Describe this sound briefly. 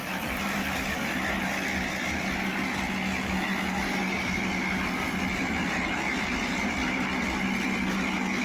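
A machine engine running steadily, a constant hum over an even noise.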